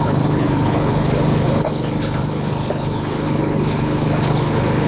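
Electric blower of a homemade forced-air furnace, a motor salvaged from a washer-dryer, running with a steady hum. Its level dips slightly about two seconds in.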